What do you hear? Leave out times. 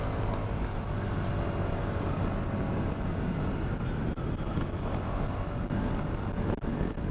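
Honda SH125i scooter riding through city traffic: its single-cylinder four-stroke engine runs steadily as a low hum under continuous rushing wind and road noise.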